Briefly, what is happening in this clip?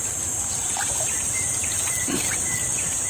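Steady high-pitched drone of forest insects, with a few faint knocks.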